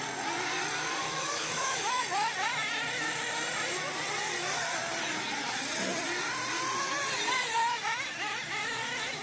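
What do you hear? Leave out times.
Several radio-controlled dirt oval race cars running laps together, their motors overlapping and rising and falling in pitch as they speed up and slow for the turns.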